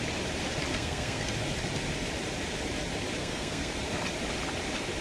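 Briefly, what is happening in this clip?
Shallow stream water running steadily, a continuous rushing noise of flowing water.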